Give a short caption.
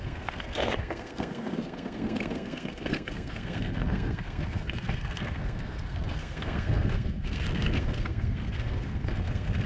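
Mountain bike rolling fast down a dirt trail: wind rushing over the microphone and tyres on the dirt, with frequent knocks and rattles of the bike over bumps.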